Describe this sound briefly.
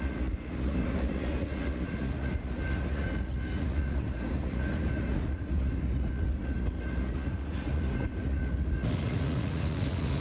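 Diesel-hauled double-stack freight train rolling past close at speed: a steady heavy rumble and clatter of wheels on rail.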